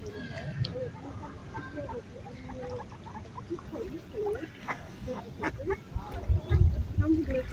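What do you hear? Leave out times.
A flock of ducks on a pond quacking and calling, in short irregular calls that overlap.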